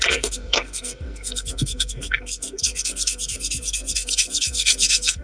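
Rapid sanding strokes on a small plastic model-kit part, about ten a second. Two sharp clicks come within the first second, then a pause. The strokes start again and stop abruptly about half a second before the end.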